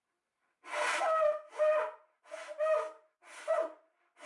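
A large seashell blown as a horn: short hooting blasts on one steady note, roughly one a second, starting about a second in. Four blasts sound, and a fifth begins near the end.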